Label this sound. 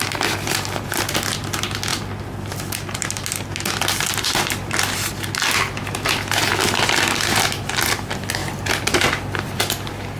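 plastic bag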